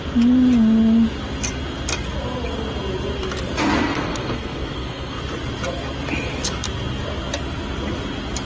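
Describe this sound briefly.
Scattered light metallic clicks and taps of a flat screwdriver prying and scraping between the rusty pads of a Mercedes S400 front brake caliper, over a steady workshop hum. A short low hum-like tone.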